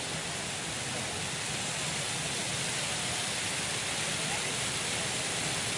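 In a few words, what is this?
fountain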